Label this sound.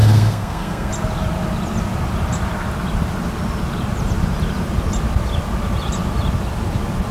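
bird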